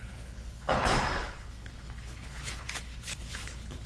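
Papers being handled on a meeting table: a sudden short rustling thump about a second in, then several faint clicks and rustles.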